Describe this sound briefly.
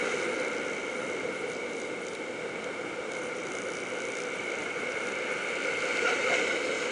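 Surf washing and breaking, swelling and easing, over a steady hum.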